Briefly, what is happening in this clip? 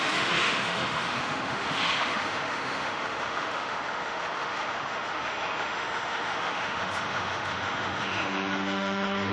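Air Tractor 502 crop-duster's turboprop engine and propeller droning through low spray passes.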